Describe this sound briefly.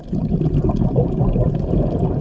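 Scuba diver breathing through a regulator underwater.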